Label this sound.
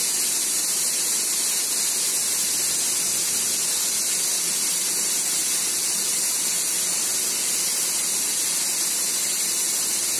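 hiss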